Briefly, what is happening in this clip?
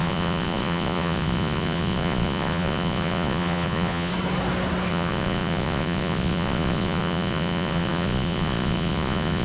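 Giraffe Tools Grandfalls electric pressure washer running, a steady motor hum under the loud hiss of its water jet spraying a car wheel.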